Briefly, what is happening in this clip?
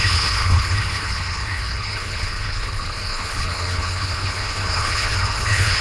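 Rotax Max Senior 125cc two-stroke kart engine recorded onboard, revving up along the straights and dropping back for the corners again and again. A steady hiss of wind and wet-track spray runs under it.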